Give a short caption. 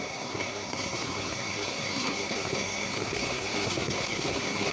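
Ozito rotary tool running and driving a 3D-printed gear train on ball bearings that spins a miniature circular saw blade, with a steady high whine.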